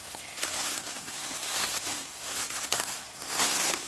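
Plastic cling wrap crinkling and rustling as it is pulled and peeled off by hand, with a louder stretch near the end.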